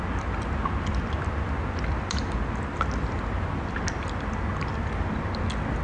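Steady low background hum with scattered faint small clicks and ticks, one sharper click about two seconds in.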